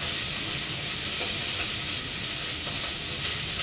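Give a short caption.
A steady high hiss.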